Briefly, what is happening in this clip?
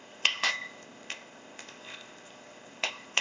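Metal kitchen tongs clicking and clinking against a ceramic casserole dish as raw chicken breasts coated in barbecue sauce are turned over: scattered short knocks with quiet gaps between them.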